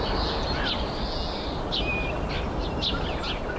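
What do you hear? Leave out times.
Many small birds chirping and calling, with short high notes and quick falling whistles over a steady background hiss.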